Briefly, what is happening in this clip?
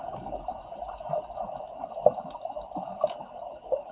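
Muffled water noise, as heard with the microphone in or at the water.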